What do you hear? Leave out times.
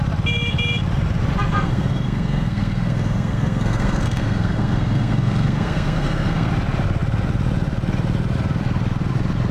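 Yamaha MT-15's single-cylinder engine running steadily at low town speed under the rider.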